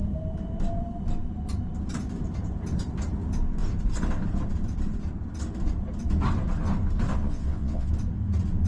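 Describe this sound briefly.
Electric city tram running on its rails.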